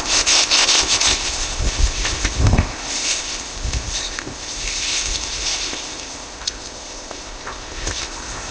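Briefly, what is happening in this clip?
Curved hand pruning saw cutting small Douglas fir limbs in quick back-and-forth strokes, in four bursts of sawing with pauses between.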